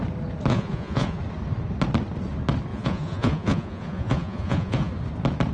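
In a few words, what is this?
fireworks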